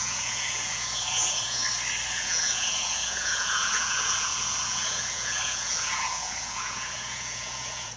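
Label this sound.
hair dryer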